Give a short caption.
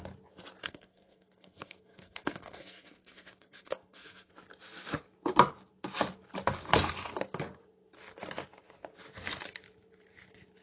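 Handling noise from a cardboard smartphone box on a desk: scattered taps, knocks and scrapes.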